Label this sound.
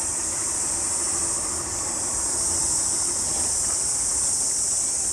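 outboard motor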